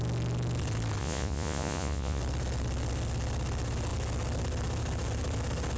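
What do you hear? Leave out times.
Kawasaki Vulcan 1500's V-twin engine running as the motorcycle rides along, loud.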